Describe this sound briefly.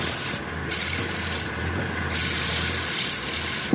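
Hand-held sandpaper against a wooden tray spinning on a lathe: a hissing rasp that comes and goes as the paper is pressed on and lifted, over the steady hum of the lathe's motor.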